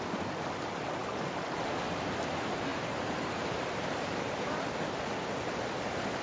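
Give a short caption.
River rapids rushing and churning over rocks: a loud, steady roar of white water.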